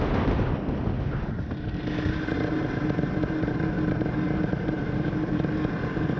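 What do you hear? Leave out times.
Paramotor engine and propeller running at a steady throttle in flight, with wind rushing past the microphone.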